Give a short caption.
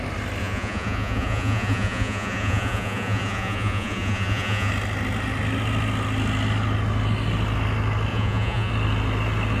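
Case 580D backhoe loader's diesel engine running steadily as the machine drives across the field, growing gradually louder as it comes closer.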